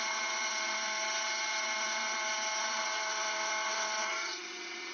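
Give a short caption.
Taig CNC mini mill cutting aluminium with a 6 mm single-flute end mill: a steady, high, many-toned machining whine during each pass.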